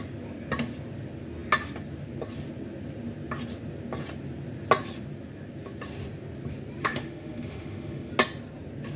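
Spoon clinking and scraping against a stainless-steel mixing bowl while cauliflower florets are stirred into a thick batter: irregular sharp clinks about once a second, a few louder, over a low steady hum.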